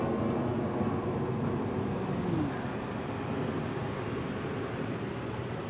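Thunder Tiger Champion-30L RC model airplane's engine buzzing steadily in flight, its pitch dropping once about two and a half seconds in.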